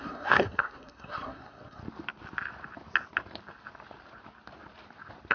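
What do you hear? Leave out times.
Handling and rustling noises close to the microphone.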